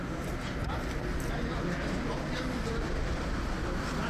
Flughafen Berlin-Tegel, Flughafen Tegel, Berlin, Deutschland - airport check in
queue for check in at Tegel Airport. A perfect choir piece, in fact.